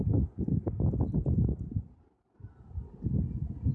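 Wind buffeting a phone's microphone: dense, irregular low rumbles and thuds, with a brief lull about halfway through.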